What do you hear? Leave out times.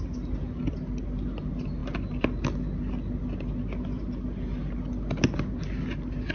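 Fingers tapping, picking and scraping at the edges of a stiff black cardboard box lid while trying to open it: a scatter of small irregular clicks.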